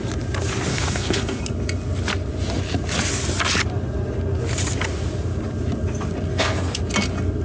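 Steady low rumble of an express train running, heard inside the passenger cabin. Over it come clicks and clattering knocks of a metal two-sided footrest under the seat being handled and flipped over, the sharpest knocks about six seconds in.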